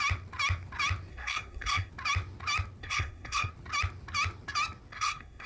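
Hand-pumped hydraulic crimping tool squeaking at each short pump stroke, about two and a half squeaks a second, with a light knock under each one. The squeak is the sign of the tool building hydraulic pressure to close the crimping dies on a copper sleeve on 5/16-inch wire rope.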